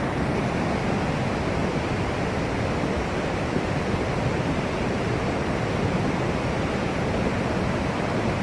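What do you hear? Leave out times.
Muddy river in full flood, its fast brown water rushing and churning in a steady, unbroken noise, swollen and carrying washed-in landslide soil.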